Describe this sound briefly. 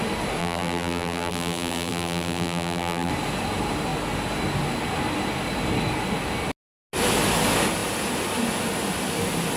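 Steady din of factory production machinery, a continuous mechanical rumble with a faint high whine.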